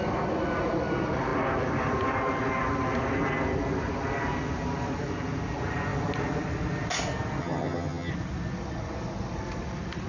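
Steady outdoor rumble with a faint droning hum, broken once about six and a half seconds in by a single sharp crack: a bat hitting a baseball in ground-ball practice.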